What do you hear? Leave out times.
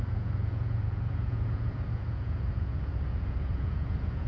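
Steady low rumble of Norfolk Southern diesel freight locomotives approaching.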